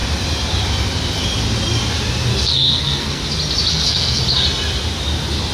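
Birds chirping over a steady low outdoor background rumble: one loud high chirp a little under two and a half seconds in, then a quick run of high chirps about a second later.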